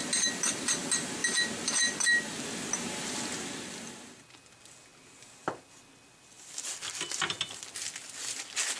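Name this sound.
spoon and pot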